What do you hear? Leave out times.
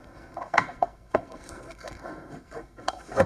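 Hands working a seat belt retractor down into its mounting inside a car's body panel: a string of irregular clicks, knocks and rubbing.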